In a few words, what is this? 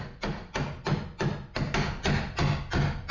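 hammer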